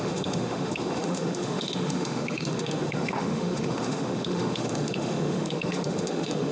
South Hill, NY, USA - Creek with crows
Stereo recording on a mixpre with shotgun mic in a field near Ithaca College with a creek running through it and crows flying around.